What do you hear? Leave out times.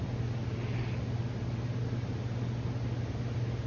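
Sleeping cat snoring close to the microphone: a steady low rumble.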